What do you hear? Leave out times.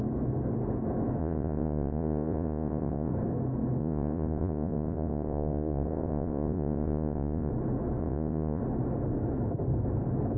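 Keio 8000 series electric train (Hitachi GTO-VVVF) running at a steady speed: a continuous rumble of wheels on rail with a steady low hum underneath.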